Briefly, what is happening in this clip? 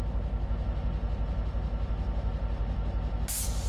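Metra diesel passenger locomotive idling at a standstill: a steady low engine drone.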